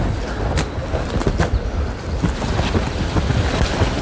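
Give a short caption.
Footsteps pushing through dense woodland undergrowth: scattered crackles of leaves and twigs.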